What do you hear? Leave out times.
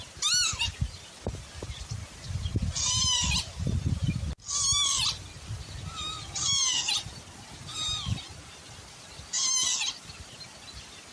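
Northern lapwing calling.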